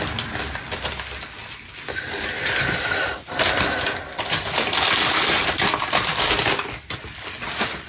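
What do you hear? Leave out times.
Small zip-top plastic bags of diamond-painting drills crinkling as they are handled and set down.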